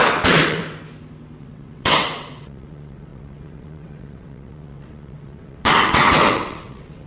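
Rifle shots fired inside a boat's cabin during a boarding drill, each with a short ringing echo: two shots at the start, one about two seconds in, then a quick string of three or four about six seconds in.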